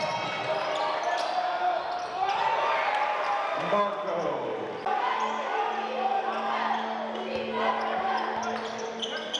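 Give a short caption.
Basketball being dribbled on a hardwood gym floor, with many voices of players and spectators echoing in the hall.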